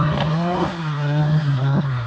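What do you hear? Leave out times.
Drift car engines revving hard in quick rising and falling sweeps as the cars slide sideways, with tyres skidding on wet tarmac.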